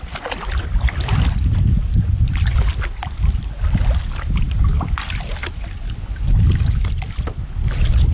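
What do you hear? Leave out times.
Canoe paddling: paddle strokes in the water with splashing and dripping throughout, under gusts of wind rumbling on the microphone that come and go.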